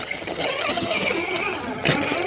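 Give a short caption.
Electric motor and gear drive of an Axial SCX10 II Trailfinder 2 RC rock crawler whining, its pitch rising and falling with the throttle as it crawls over rocks, with scattered sharp clicks and knocks of the tyres and chassis on stone.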